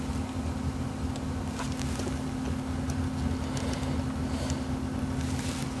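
A steady low electrical hum over a low rumble, with a few faint small clicks.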